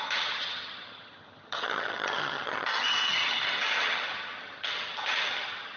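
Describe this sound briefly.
Table tennis rallies: the ball clicks sharply off the rackets and bounces on the table in quick runs, several points in a row with short pauses between them.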